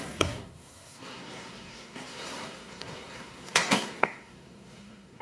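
Metal kitchen utensils clattering as a hand rummages through a cutlery drawer, then a short stretch of rustling. A few sharp knocks and clicks come about three and a half seconds in and are the loudest part.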